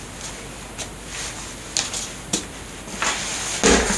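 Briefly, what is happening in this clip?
Adidas sneakers stomping and grinding on a sheet of photo paper on a tile floor.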